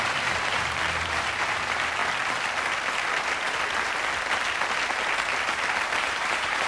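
Large studio audience applauding, steady and continuous.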